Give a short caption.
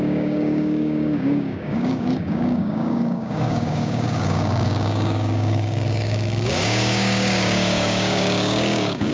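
Supercharged 8-litre big-block Chevy V8 boat engine running hard at speed.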